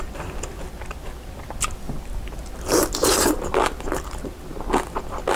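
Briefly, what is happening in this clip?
Close-miked crunching and chewing of napa cabbage kimchi, with sharp crisp bites.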